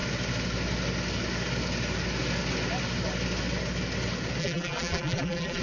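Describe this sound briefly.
Engine of a 1991 Sampo-Rosenlew 130 combine harvester running steadily, an even low drone that holds constant throughout, as the driverless combine moves slowly over the grass.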